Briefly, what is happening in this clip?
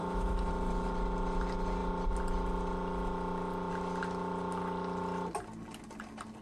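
Keurig K-Elite single-serve coffee maker brewing a 10-ounce cup.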